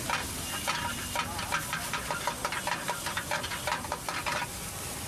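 Steel spatula scraping and clinking rapidly against a wok while an omelette masala is stirred in sizzling oil. The clinks come several times a second, then thin out about four and a half seconds in.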